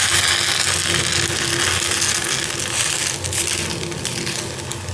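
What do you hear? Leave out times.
Rice-and-dal batter sizzling on a hot flat griddle as it is spread thin into a crepe, the sizzle dying down steadily as the batter sets.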